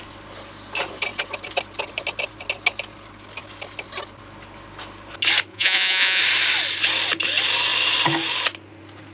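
A run of light clicks and taps, then a cordless drill runs for about three seconds from about halfway through, drilling into the stabilised birch whistle blank held in the lathe chuck.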